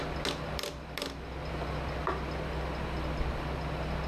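Hammer tapping a workpiece held in a milling vise on parallels, the usual way of seating a part down before the vise is tightened. There are four quick taps about a third of a second apart, then one more sharp tap with a short ring a little after one and a half seconds in.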